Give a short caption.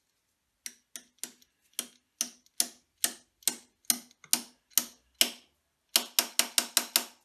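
Metal clicking of a lathe's three-jaw chuck being tightened with its chuck key.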